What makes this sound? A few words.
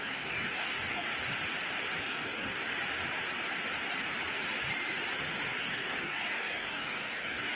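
rain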